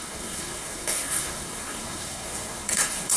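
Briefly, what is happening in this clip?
A spoon clinking against a plate during eating.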